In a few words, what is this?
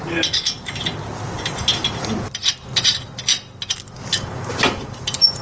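brake rotor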